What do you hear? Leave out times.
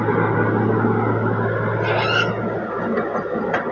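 Mini excavator's diesel engine running steadily as the arm and bucket swing.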